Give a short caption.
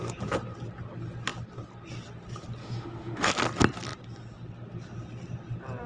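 Phone microphone handling noise: clothing rubbing and scraping against the mic.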